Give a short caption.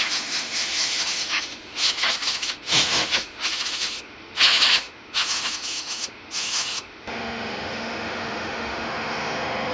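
Compressed air from a blow gun blasting dust and debris off a chainsaw.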